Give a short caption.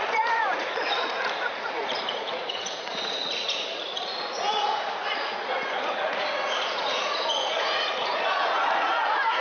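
Indoor basketball game in play: the ball bouncing on a hardwood court, sneakers squeaking in short chirps, and players and spectators calling out, all echoing around a large hall.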